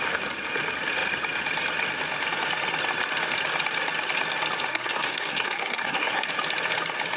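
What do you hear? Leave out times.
Several Harley-Davidson V-twin motorcycles idling together, a steady engine sound with no revving.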